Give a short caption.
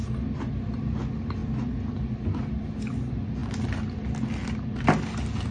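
A person chewing an Oreo sandwich cookie with the mouth closed.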